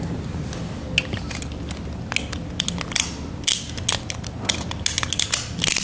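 Small sharp clicks and ratcheting from the parts of a Beyblade Burst top being fitted and locked together by hand. The clicks start about a second in and come thicker and louder toward the end.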